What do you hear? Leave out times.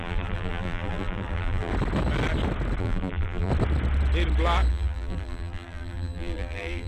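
Loud car engine and exhaust heard from inside the cabin, accelerating hard through the gears: the pitch climbs and drops back at each gear change.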